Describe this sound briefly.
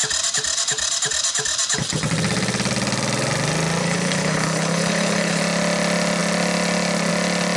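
Honda ATC200M single-cylinder four-stroke engine cold-starting on choke.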